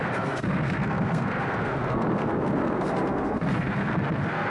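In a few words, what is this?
machine gun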